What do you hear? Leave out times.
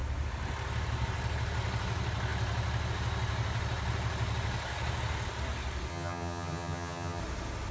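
Fire engine running and driving, heard from inside the cab.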